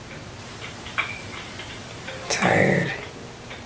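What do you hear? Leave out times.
Mostly quiet.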